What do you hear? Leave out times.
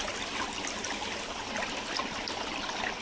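Small, shallow brook running steadily over stones and grass.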